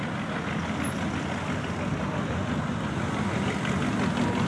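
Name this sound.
car engine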